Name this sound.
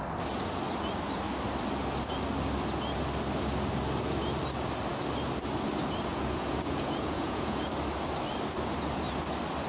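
bird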